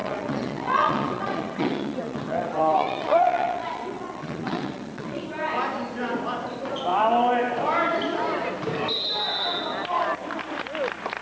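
Basketball game in a gym: the ball bouncing on the hardwood floor amid spectators' voices and shouts, with a short high steady tone about three quarters of the way through.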